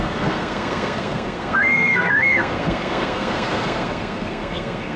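Bald eagle giving a high, whistled chattering call of several rising and falling notes, about a second long, starting about two seconds in, over a steady rush of river water.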